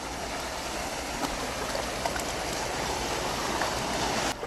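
Shallow seawater washing and lapping among intertidal rocks in a steady wash, with a few faint clicks. It cuts off abruptly near the end.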